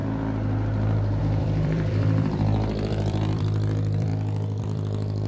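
Jeepney's diesel engine running as it passes close by, loudest about halfway through.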